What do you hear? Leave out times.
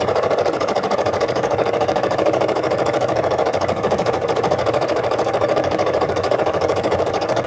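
Brother SE600 computerized embroidery machine sewing out a design: a fast, steady needle chatter as the hoop carriage moves.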